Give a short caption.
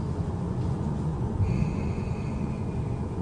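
Steady low rumble of a car's engine and tyres heard inside the cabin while driving.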